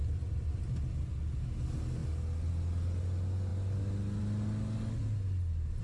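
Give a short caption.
Innocenti Coupé's BMC A-series four-cylinder engine heard from inside the cabin while driving, a steady low drone.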